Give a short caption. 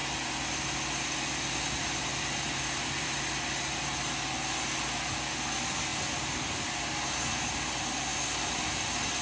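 Sawmill machine running with a steady, even engine drone.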